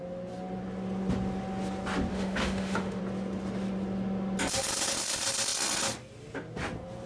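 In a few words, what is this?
welder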